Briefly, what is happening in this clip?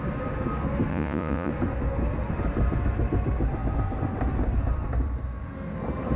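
Caterpillar 953K track loader working: the diesel engine runs under load, its pitch rising and falling, with a steady clattering from the steel tracks.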